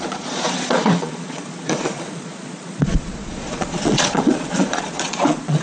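Handling noise of a folded plastic mini drone and its remote being lifted out of a foam-lined carry case and set on a wooden table: scattered light clicks and soft knocks, with one low thump a little past two and a half seconds in.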